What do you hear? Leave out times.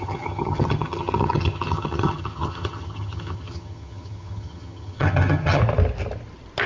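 Glass electric kettle heating water.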